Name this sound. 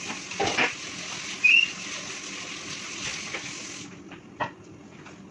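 hiss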